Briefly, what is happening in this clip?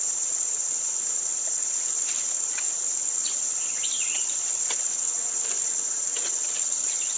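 Steady high-pitched chorus of insects shrilling without a break, with a few faint clicks and rustles of wire being worked by hand and some faint bird chirps.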